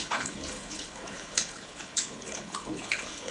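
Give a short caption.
Close-up wet eating sounds: fingers squishing curry-soaked rice on a wooden plate and mouth smacks from chewing, a run of irregular short clicks and squelches.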